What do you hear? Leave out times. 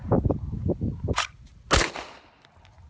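Gunshots on an outdoor shooting range.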